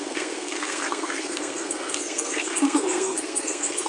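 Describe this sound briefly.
Rapid, high chirping from small wild creatures repeats over a steady low hum.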